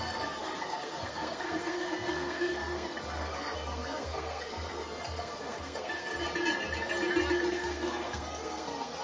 Castelo de Vide, Portugal
Chocalhada. Popular sound action were everyone uses bellsto make sounds throug the city.